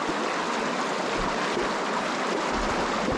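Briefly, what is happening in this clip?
Steady rushing of a fast, shallow river running over rocks, with a few faint low thumps.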